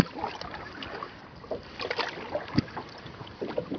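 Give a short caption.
Canoe being paddled: water swishing and dripping around the paddle.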